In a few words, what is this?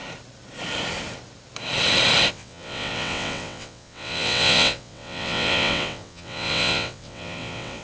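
breathing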